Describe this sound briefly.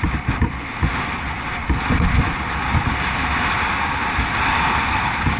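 Wind rushing over the microphone of a bike-mounted camera and the steady hiss of bicycle tyres on a tarmac lane, with scattered knocks from bumps in the road.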